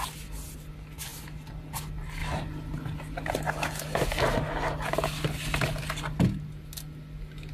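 Cardboard and paper packaging being handled: a white card sleeve slid open and cables pulled out of it, with rustling and small clicks and one sharp knock about six and a half seconds in. A steady low hum runs underneath.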